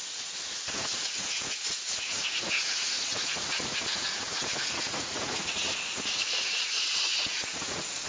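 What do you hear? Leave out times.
Compressed air from an air-hose blow gun with a long metal nozzle hissing through the ports of a GY6 go-kart carburetor, blowing out its passages during cleaning.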